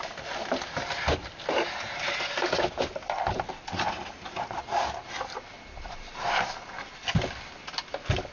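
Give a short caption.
Handling noise as a Hohner Carmen accordion is taken apart: wooden and metal parts knocking and rubbing while a side section is pulled off.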